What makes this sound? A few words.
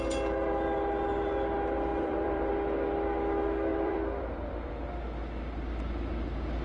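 train horn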